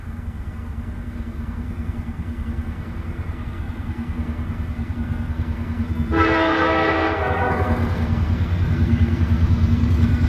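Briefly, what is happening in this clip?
Approaching CSX diesel freight locomotive, its engine rumble growing louder, sounding its air horn in two long blasts.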